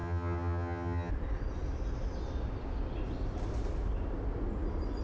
Esch-sur-Alzette, Parc Muncipal, morning ambience, city noise, a Common chaffinch
(Sony PCM D50, Primo172)